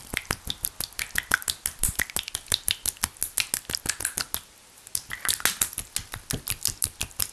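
Wet, oozy slime squished and worked in the hands, giving quick, irregular sticky clicks and pops, several a second, with a short pause a little past halfway.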